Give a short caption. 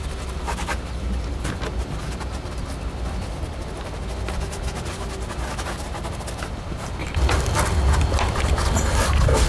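Cloth rubbed hard back and forth over the bare wood of an old hand-carved trough, in uneven strokes.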